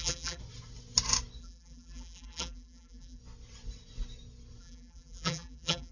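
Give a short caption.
Several light, sharp clicks and knocks scattered at irregular intervals as a vanilla extract bottle is handled and poured over a glass mixing bowl, over a low steady hum.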